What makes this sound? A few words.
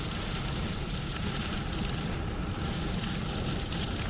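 wind noise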